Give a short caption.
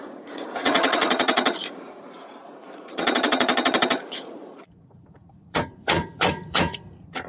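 Steel hammer blows on a bearing race driver, seating a freezer-chilled bearing race into an oven-heated wheel hub. A few light taps come first.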